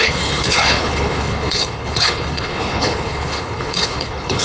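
Onion-and-spice paste frying and being stirred in an iron kadhai: a low sizzle with scraping and about half a dozen sharp clinks of metal against the pan, the loudest nearly two seconds in.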